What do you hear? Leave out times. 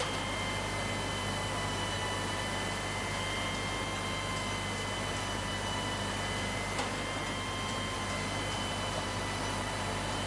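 Portable on-site valve-seat grinding machines running steadily on power-plant valves.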